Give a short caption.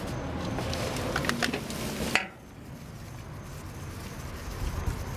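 Plastic garbage bags rustling and crinkling as a gloved hand rummages through trash in a dumpster, with scattered sharp clicks and knocks.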